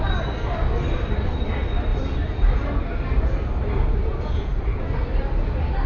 South Xizang Road Station, Shanghai - walk out of the Station
Walking through the lobby out of the station platform station exit, The crowd gathered at the station exit and voice chat, Binaural recording, Zoom H6+ Soundman OKM II